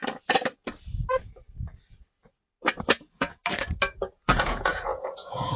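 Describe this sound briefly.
A plastic basin and the things inside it clattering and clinking as it is carried and handled, in a run of irregular knocks.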